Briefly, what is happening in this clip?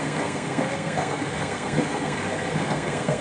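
Candy Grand'O Vita washing machine on a boil wash.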